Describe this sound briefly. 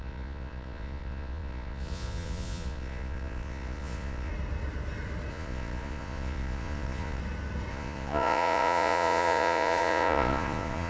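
Approaching train rumbling, growing gradually louder as it nears.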